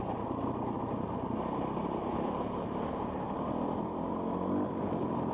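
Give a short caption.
Enduro dirt bike engine running steadily as it rides along a dirt trail, with no hard revving or stops.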